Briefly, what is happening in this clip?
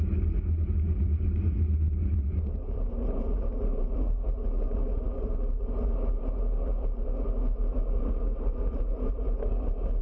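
Wind rushing and buffeting over the microphone of a bike-mounted action camera while a road bike rides at speed.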